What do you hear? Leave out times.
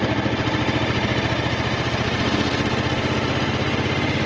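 Suzuki V-Strom motorcycle engine running on the move.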